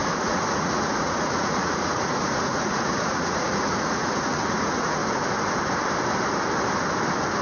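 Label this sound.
rushing noise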